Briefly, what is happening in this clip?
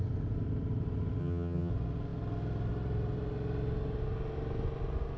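Motorcycle engine running while riding, its pitch rising and falling with throttle and gear changes, under heavy wind noise on the microphone.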